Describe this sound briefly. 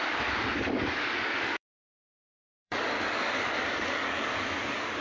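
Sea surf breaking and washing up a sandy beach in a steady rushing wash, with wind buffeting the microphone.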